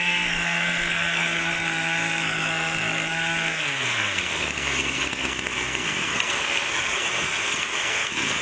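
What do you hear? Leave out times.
Maruyama BIG M 26 cc two-stroke brush cutter engine idling.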